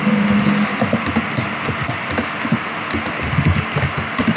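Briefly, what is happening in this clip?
Computer keyboard being typed on: irregular runs of key clicks as a line of code is entered.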